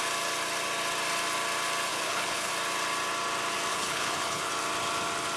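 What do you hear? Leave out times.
Small engine of a portable winch running steadily at constant speed.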